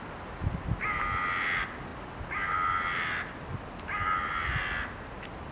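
A crow cawing three times, each call drawn out to nearly a second with short pauses between.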